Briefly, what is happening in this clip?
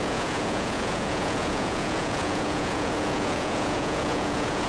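Steady rushing noise from an FPV model plane in powered flight: wind and the electric motor's propeller.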